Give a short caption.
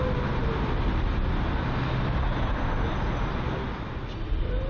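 Amsterdam line 51 light-rail tram pulling away from a stop and running off into the distance.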